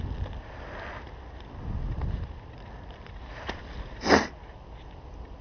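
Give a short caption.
Hands sifting loose soil and dry leaves in a freshly dug hole.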